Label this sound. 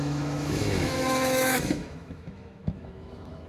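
car engine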